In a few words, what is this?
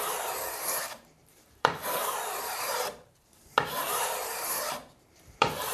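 block plane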